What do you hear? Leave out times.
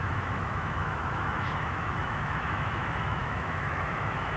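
Airbus A330's Rolls-Royce Trent 700 jet engines running at taxi power as the airliner rolls slowly, a steady rumble and whine that swells and fades gently.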